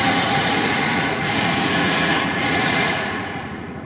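A steady, fast mechanical rattle like a small motorised tool running, fading out over the last second.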